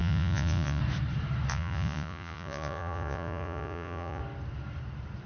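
Amtrak train passing and pulling away, its rumble and wheel clatter fading and dropping off sharply about two seconds in. A horn then sounds for about two seconds as the train recedes.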